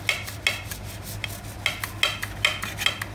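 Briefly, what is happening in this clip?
A knife sawing through the crisp baked crust of a Turkish pide flatbread: a series of short, sharp crackles and rasps in irregular clusters.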